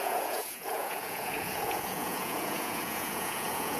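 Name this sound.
hose spray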